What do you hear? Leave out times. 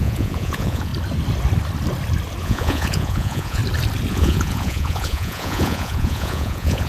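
Small waves lapping and washing in the shallows at the water's edge, under a steady low rumble of wind on the microphone.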